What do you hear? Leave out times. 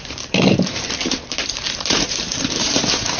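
Plastic postal mailer and the plastic wrapping inside it being torn open and crumpled by hand: irregular crinkling and ripping, with a couple of duller knocks along the way.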